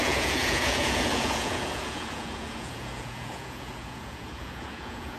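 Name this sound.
passenger train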